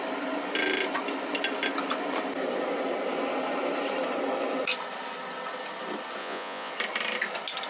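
Cooking at the stove: a wooden spatula stirring and scraping in a frying pan of curry, with sharp clicks and clatters of utensils and a lid against cookware a few times, over a steady background noise.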